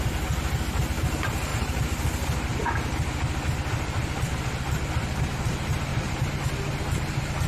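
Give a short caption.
Sawmill bandsaw machinery running steadily, its engine drive giving a low, fast, even pulsing, with a few faint knocks on top.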